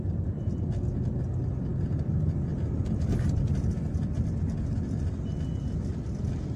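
Car driving on a road, heard from inside the cabin: a steady low rumble of engine and tyres, swelling slightly around the middle.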